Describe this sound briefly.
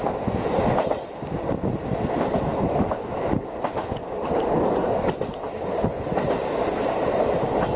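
Diesel railcar heard from inside the passenger cabin while running along the line: a steady mix of engine and wheel noise, with the repeated clickety-clack of the wheels passing over rail joints.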